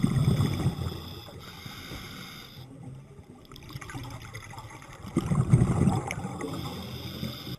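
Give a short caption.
Scuba diver breathing through a regulator underwater.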